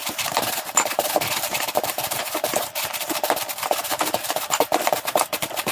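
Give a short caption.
A stiff bristle brush scrubbing the rubber lugs of an ATV tire.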